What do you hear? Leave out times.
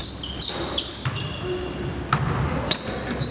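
A basketball bouncing on a hardwood gym floor during live game play, with repeated sharp knocks, over players' voices calling out on the court.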